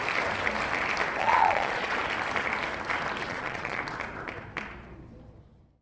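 Spectators applauding, a dense patter of clapping that dies away over the last few seconds, with one last sharp clap about four and a half seconds in, then silence.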